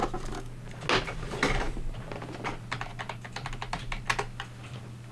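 Typing on a computer keyboard: a run of irregular key clicks, with one sharper knock about half a second in.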